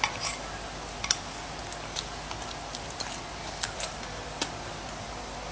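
Eating sounds from a fried egg picked up with chopsticks: scattered soft, sharp clicks and smacks of chewing, with light touches of the chopsticks against the frying pan, about a dozen spread unevenly.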